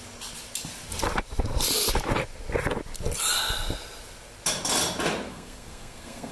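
Scattered clicks, knocks and short rattles of Cleco pliers and Cleco sheet-metal fasteners being handled against a steel body panel.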